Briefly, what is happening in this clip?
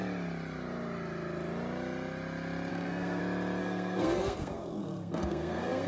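Fourth-generation Chevrolet Camaro doing a burnout: the engine revs up and is held at high revs, dropping and climbing back a few times, as the rear tyres spin.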